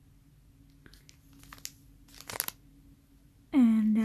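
Clear plastic packaging crinkling as it is handled, in a few short crackles, the loudest about two and a half seconds in.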